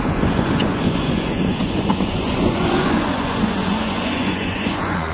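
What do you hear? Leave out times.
Ashok Leyland tipper truck's diesel engine running as the truck manoeuvres.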